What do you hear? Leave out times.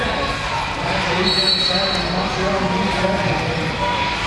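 Sports-hall ambience during a roller derby jam: skate wheels rolling and knocking on the hard floor, with background voices echoing through the large hall.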